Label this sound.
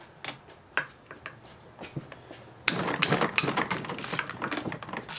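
bolts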